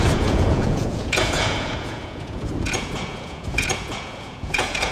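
Switches on a wall-mounted control panel clicking as they are flipped, five sharp clicks at uneven gaps, each with a short ring. Nothing comes on: the power is cut.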